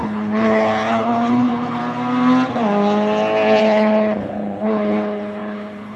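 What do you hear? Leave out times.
Race car engine held at high revs under full throttle up a hillclimb.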